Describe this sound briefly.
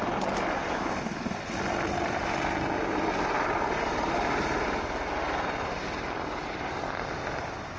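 AgustaWestland Apache AH1 attack helicopter flying low and close, its rotors and Rolls-Royce Turbomeca RTM322 turboshaft engines making a loud, steady roar.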